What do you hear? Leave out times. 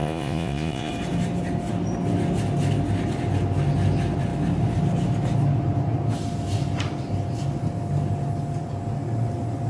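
Pencil strokes scratching and rubbing on drawing paper while sketching and shading, over a steady low rumble and a faint steady hum.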